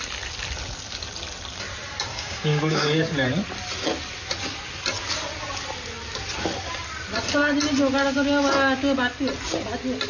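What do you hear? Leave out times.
Fish frying in hot oil in a pan: a steady sizzle, with a few sharp knocks of a spatula stirring against the pan.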